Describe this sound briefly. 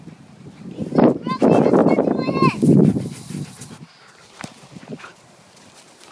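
A Doberman's play noises close to the microphone.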